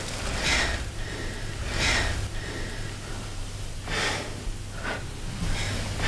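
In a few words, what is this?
breathing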